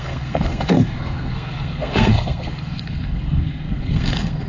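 A bass being landed in a boat: two loud sudden splashing thumps, about a second apart, over a steady low boat-motor hum.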